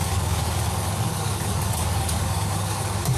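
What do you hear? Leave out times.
Cooker hood fan running with a steady low hum over a pot of boiling water.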